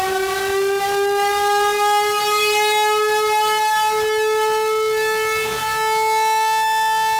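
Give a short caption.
Outdoor civil-defense warning siren sounding, as used to warn of tornadoes: one steady, loud wailing tone that slowly sinks in pitch.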